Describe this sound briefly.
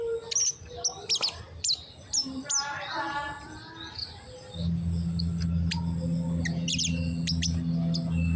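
A sogon, the brown-throated sunbird, singing bunches of sharp, high, quick "cuit cuit" chirps and short sweeping notes, with brief pauses between the bunches.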